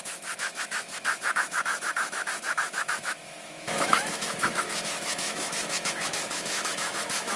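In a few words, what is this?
sanding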